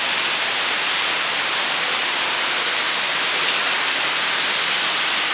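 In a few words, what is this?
running water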